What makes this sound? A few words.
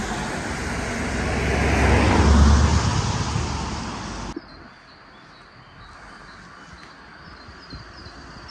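traffic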